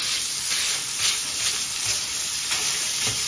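Minced lamb sizzling in melted butter in a frying pan, with a slotted plastic spatula scraping and prodding as the mince is broken up.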